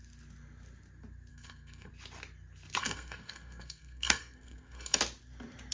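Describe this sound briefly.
Protective plastic film being peeled off the side panel of a Prusa Core One 3D printer: a crackling, tearing sound with many sharp snaps.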